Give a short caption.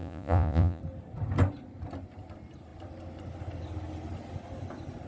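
Hyundai hydraulic excavator's diesel engine running steadily.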